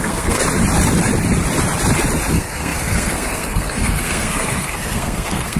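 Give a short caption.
Wind buffeting the microphone, a gusty low rumble, over small waves lapping against a stone embankment.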